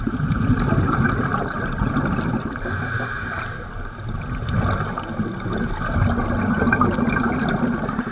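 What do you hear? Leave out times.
Underwater recording of a scuba diver's regulator breathing.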